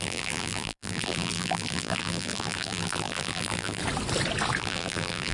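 Small splashes and trickles of muddy paddy water as rice seedlings are pushed by hand into the flooded mud and people wade through it. The sound cuts out abruptly twice, about a second in and near the end.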